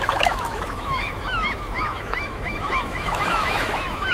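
A flock of gulls calling: many short, high calls overlapping, several a second, faint over a low hiss.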